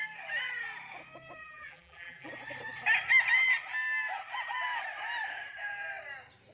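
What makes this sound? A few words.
rooster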